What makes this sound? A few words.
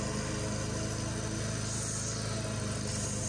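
lawn mower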